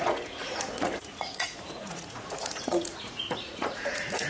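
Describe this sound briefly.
Knives and hand tools clicking and scraping as water caltrop shells are cracked and peeled, with pieces tapping onto steel plates and bowls. A farm animal calls now and then.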